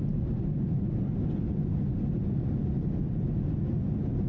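Steady low rumble of a Boeing 787 Dreamliner's cabin noise in climb: engine and airflow noise heard from inside the passenger cabin.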